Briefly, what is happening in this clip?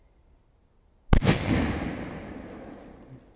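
Black Devil firecracker exploding by a small metal can.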